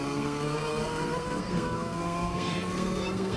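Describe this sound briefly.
Dirt bike engine accelerating up through the gears.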